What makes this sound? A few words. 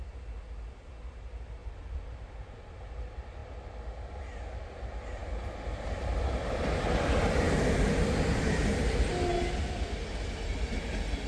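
train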